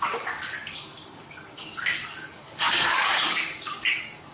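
Water sloshing and splashing in a plastic basin as a kitten is rubbed and rinsed by hand, in irregular splashes with a longer, louder one about two and a half seconds in.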